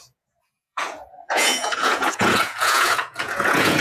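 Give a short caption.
A 27cc Kioritz two-stroke brush cutter engine being pull-started by its recoil starter cord.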